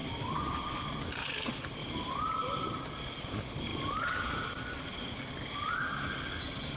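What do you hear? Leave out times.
Tropical forest ambience.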